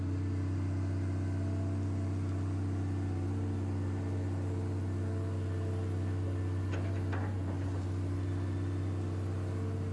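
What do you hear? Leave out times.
John Deere excavator's diesel engine running steadily at working speed, heard from the operator's cab while the bucket rakes dirt out of a ditch bottom. A few knocks and scrapes from the digging sound over it.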